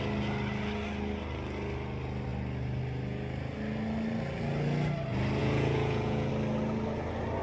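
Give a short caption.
Pickup truck doing donuts, its engine held at high revs with the pitch rising and falling, over the tyres squealing and skidding on the asphalt.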